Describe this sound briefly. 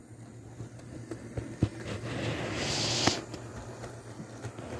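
Model train running on sectional track: a steady low motor hum with scattered clicks and a few short hisses.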